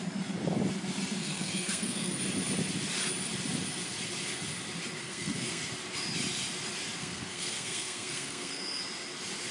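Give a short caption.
CFCLA freight train rolling past.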